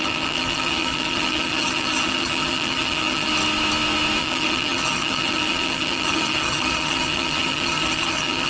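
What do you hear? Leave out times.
Steady background hum with several fixed tones over an even hiss, like a computer's fan and electrical hum picked up by the recording microphone.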